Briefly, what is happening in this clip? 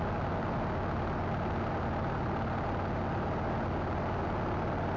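Motorcycle cruising steadily at highway speed: the engine drones under a loud, even rush of wind on the mounted camera.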